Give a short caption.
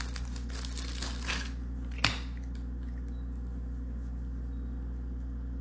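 A steady low electrical hum.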